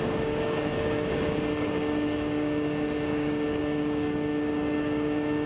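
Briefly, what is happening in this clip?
Radio-controlled scale de Havilland Tiger Moth model's motor and propeller running in flight, heard from on board as a steady pitched hum.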